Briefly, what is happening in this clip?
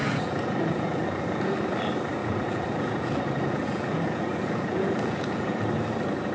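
Pigs grunting a few times in short low bursts over a steady rushing background noise.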